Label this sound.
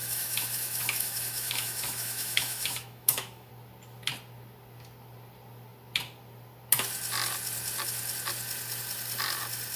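floppy drive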